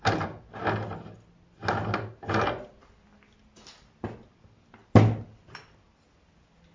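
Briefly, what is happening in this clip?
Metal-on-metal scraping and clunking as a four-jaw chuck is spun off a wood lathe's headstock spindle and set down.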